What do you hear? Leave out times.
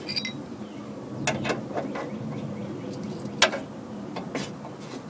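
Scattered clicks and knocks of bolts and a hand tool against the inner metal frame of a minivan door as the window regulator motor is fitted and its bolts are started by hand.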